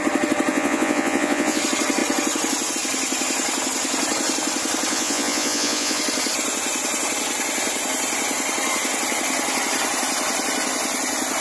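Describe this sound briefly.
Circular saw ripping a log lengthwise into planks, driven by a horizontal single-cylinder diesel engine running steadily at working speed.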